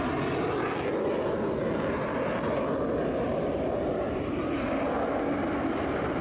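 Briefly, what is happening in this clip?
Loud, continuous jet noise from a Dassault Rafale C fighter's twin Snecma M88 turbofans as it manoeuvres in a display.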